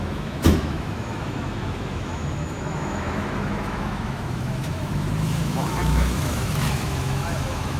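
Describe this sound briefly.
Street traffic: a steady low rumble of passing vehicles.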